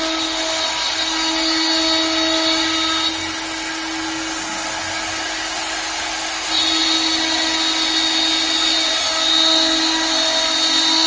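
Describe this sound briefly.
A three-spindle CNC wood lathe running, turning wooden balusters. It gives a steady, pulsing mechanical hum.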